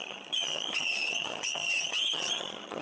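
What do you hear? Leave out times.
Fireworks going off all around.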